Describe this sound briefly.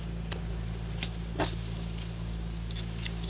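A small folded paper slip handled and unfolded by fingers.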